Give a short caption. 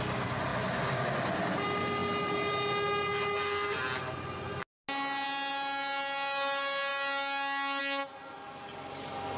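Truck air horns sounding in long held blasts, several notes together, over the running of truck engines.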